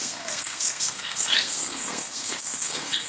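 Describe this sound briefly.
Hummingbirds at a nectar feeder.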